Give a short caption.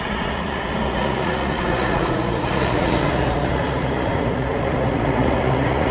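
Airbus A380's four jet engines as the airliner makes a low pass overhead.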